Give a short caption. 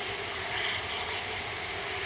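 Airbus A330-243's Rolls-Royce Trent 700 turbofan engines at taxi thrust.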